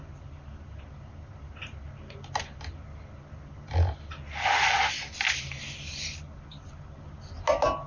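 Fountain pen nib scratching faintly on paper as a word is finished. A brief rustling, brushing noise of handling follows for about two seconds, then three sharp clicks close together near the end.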